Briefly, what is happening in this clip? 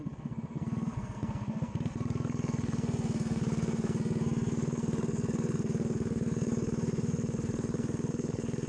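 Stage 3 Predator 212 single-cylinder four-stroke engine of a mini bike running hard under way.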